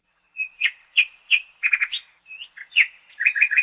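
A bird chirping: a string of short, high chirps, some sliding downward, broken by quick runs of three or four notes, starting about half a second in.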